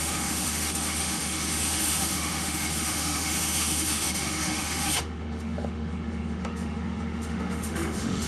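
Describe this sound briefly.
Stick-welding (SMAW) arc hissing and crackling steadily as the electrode burns along a steel seam, with a low machine hum underneath.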